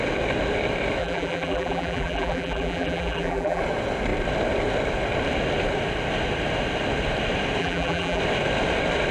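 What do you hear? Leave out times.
Small hard wheels rolling fast on rough tarmac on a downhill run: a steady rolling rush that grows slightly louder as speed builds.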